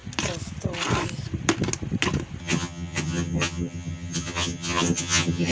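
Liquid soap being stirred by hand with a stick in a bucket: irregular knocks and clicks of the stick against the bucket with wet, thick sloshing.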